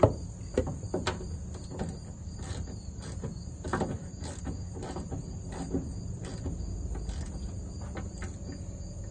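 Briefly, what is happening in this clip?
Metal-on-metal clicks and clinks from a socket ratchet working the cable nuts on a starter solenoid's terminals, scattered and irregular.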